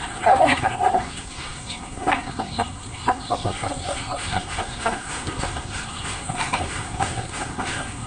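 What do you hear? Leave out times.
Native chickens clucking and calling.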